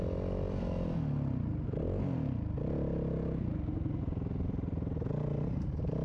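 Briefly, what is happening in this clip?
Yamaha WR250F single-cylinder four-stroke dirt bike engine running under load on a trail.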